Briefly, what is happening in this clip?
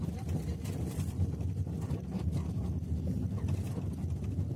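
Steady low rumble of a moving vehicle, engine and road noise heard from on board, with wind buffeting the microphone.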